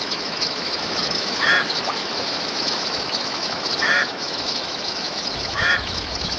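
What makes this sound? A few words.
animal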